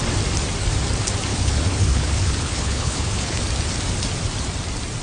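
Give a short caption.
Recorded rain falling steadily, with a low rumble underneath, slowly fading out.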